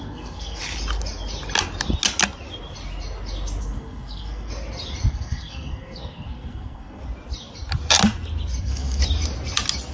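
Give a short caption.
Weihrauch HW30s spring-piston air rifle being fired: sharp cracks.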